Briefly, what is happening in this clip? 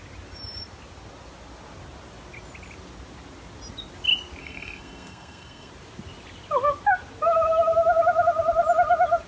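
A woman's voice trilling in imitation of a nightingale: a few quick sliding notes.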